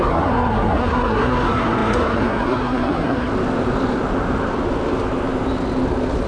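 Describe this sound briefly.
Traffic and road noise heard from a moving bicycle, with a steady hum and low rumble.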